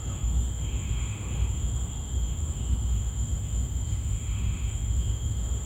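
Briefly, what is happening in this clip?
Night insect chorus: crickets trilling steadily at a high pitch.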